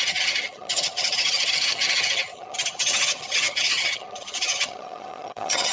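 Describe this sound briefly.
Turning tool cutting a large spinning block of wood on a lathe: a steady hiss of shavings peeling off over the lathe's steady hum.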